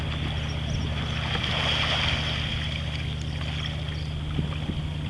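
Sea kayak Eskimo roll: water splashing and swishing as the capsized kayak and paddler come back upright, strongest about two seconds in. A steady low hum runs underneath.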